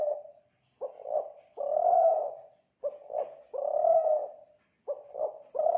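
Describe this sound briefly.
Spotted dove cooing over and over: a few short notes run into a longer, louder coo.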